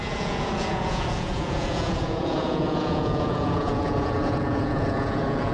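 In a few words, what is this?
engine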